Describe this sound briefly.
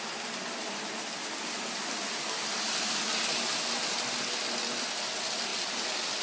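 Lionel 2333 F3 model locomotive pulling a long train of freight cars around three-rail track.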